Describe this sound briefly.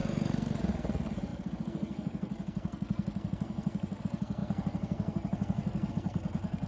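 The engine of a Struck compact crawler loader running.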